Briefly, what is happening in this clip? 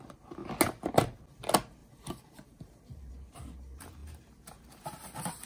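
Cardboard tea boxes being opened and handled.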